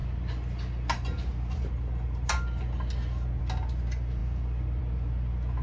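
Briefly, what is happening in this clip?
Tie straps being pulled tight around bundles of fiber in a splice tray.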